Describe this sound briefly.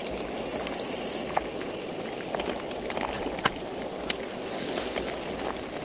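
Water at a rolling boil in a small aluminium camping pot on a camp stove: steady bubbling and hiss, with scattered sharp ticks and taps as a thin metal skewer pokes the potatoes and eggs and knocks the pot.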